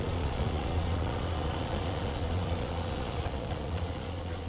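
Steady low mechanical hum with a faint pulsing, like an engine running, fading slightly near the end, with a few faint clicks past the middle.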